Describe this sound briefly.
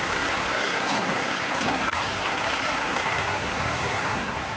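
Flatbed tow truck's engine running with a steady hum.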